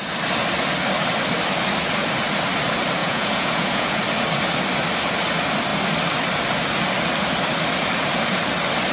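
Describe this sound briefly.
Small waterfall pouring over rocks into a pool: a steady, loud rushing of water.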